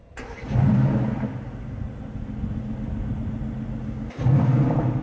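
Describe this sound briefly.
Mercedes-AMG GT's 4.0-litre twin-turbo V8 starting up.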